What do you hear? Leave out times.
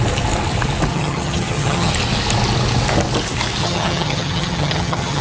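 Boat engine running with a steady low hum, under wind noise on the microphone and water rushing past the hull.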